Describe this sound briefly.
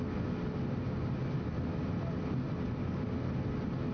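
Cabin noise of an Airbus A350-900 taxiing: its Rolls-Royce Trent XWB engines at low taxi power and the aircraft rolling along the taxiway, heard as a steady low rumble with a faint steady hum.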